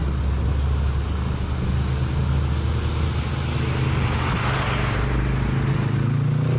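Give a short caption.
Engine and road noise from a moving vehicle on wet asphalt.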